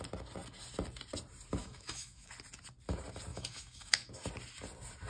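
Small paper sticker cards being gathered up off a table and shuffled into a stack by hand: soft rustling and light taps, with one sharper tick a little past three and a half seconds in.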